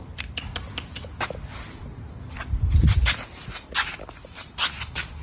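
Shih Tzu puppy's paws and claws clicking irregularly on concrete as it moves about, with one muffled low thump about three seconds in.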